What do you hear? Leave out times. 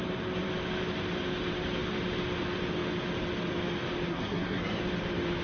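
Self-propelled forage harvester chopping corn silage, with a John Deere tractor pulling a silage wagon alongside: a loud, steady heavy-engine drone with a steady hum over it, growing a little louder as the tractor draws near.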